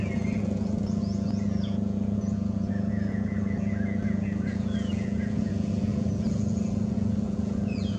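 Steady low motor drone, like an engine running nearby, with small birds chirping over it. A quick run of about ten even chirps comes in the middle, and short falling whistles come near the start and near the end.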